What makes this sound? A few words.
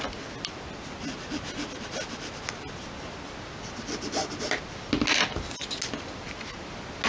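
scissors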